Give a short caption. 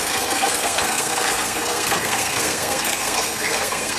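Plastic granulator with a scissor-cut rotor and a 7.5 hp electric motor running steadily.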